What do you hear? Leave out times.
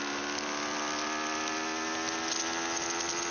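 A race-prepared 1977 Honda 125 twin-cylinder motorcycle engine, heard from on board under hard acceleration.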